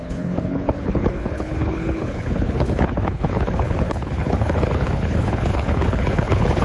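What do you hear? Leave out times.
A car being driven.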